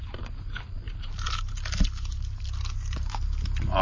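Close-up crunching and chewing of a whole fried rice-field rat, many small crisp cracks as it is bitten and chewed. A short vocal sound near the end.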